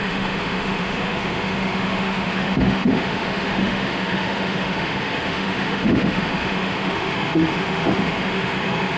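Large vertical band saw running steadily with a constant hum as old pine timber is fed through it, with a few short knocks about 2.5, 5.5 and 7.5 seconds in.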